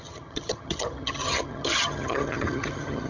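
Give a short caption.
Steel plastering trowel scraping top-coat render onto a pier and smoothing it, in repeated strokes with sharp clicks of steel on the hawk and render.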